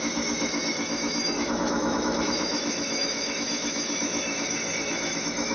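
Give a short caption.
Bench grinder motor running steadily while a diesel heater's stainless burner tube is held against its spinning wire wheel to scrub off soot.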